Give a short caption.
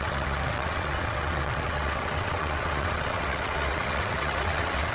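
Engines of vintage Brockway heavy trucks running as they drive by slowly in a line.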